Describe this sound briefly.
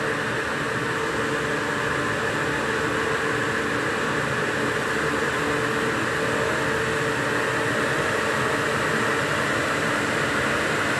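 A Rover 2300 running on a rolling road. A high whine from the spinning rollers and drivetrain falls slowly in pitch as the speed runs down.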